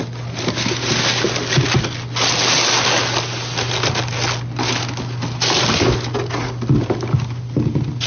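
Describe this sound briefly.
Tissue paper rustling and crinkling in a cardboard shoebox as it is pulled back and the boots are lifted out. There are a few short knocks.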